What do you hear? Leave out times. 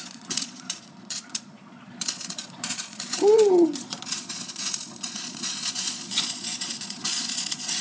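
Plastic swipe-in ID card burning in an open flame, giving an irregular crackling and sizzling with many small pops.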